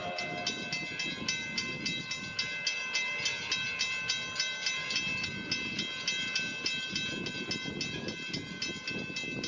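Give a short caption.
Edison steam locomotive running, its whistle sounding several times.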